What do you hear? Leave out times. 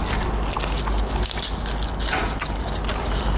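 Close-up eating sounds: a man biting and chewing crisp raw vegetables, with many crunches and wet mouth clicks throughout.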